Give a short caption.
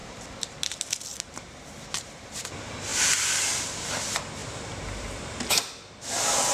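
Automatic template sewing machine running at stitching speed: a dense, fast, steady mechanical drone of the needle drive and moving template carriage.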